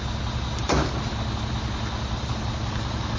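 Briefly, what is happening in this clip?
Mack MR garbage truck's diesel engine idling.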